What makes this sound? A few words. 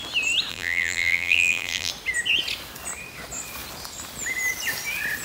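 songbird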